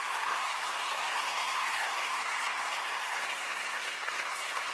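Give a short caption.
A crowd applauding, with whistles that slide up and down and some held whistle tones over the clapping.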